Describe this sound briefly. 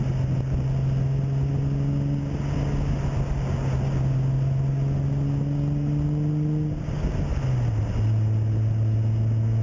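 Nissan 350Z's V6 engine pulling steadily on the road.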